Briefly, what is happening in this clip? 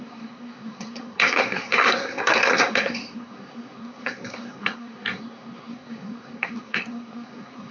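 Plastic balls clicking and rattling in the tracks of a tiered plastic track-ball cat toy as a cat bats at them.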